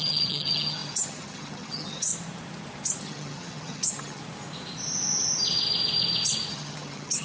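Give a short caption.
Small birds chirping: short sharp high calls and a brief buzzy high trill.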